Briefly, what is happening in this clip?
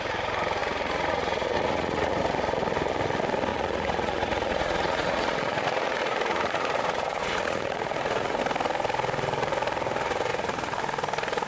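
Light helicopter coming in to land.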